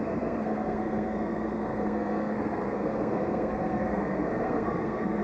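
Tornado wind noise from the film's soundtrack: a steady, dense rush of wind with no breaks, under a faint steady hum.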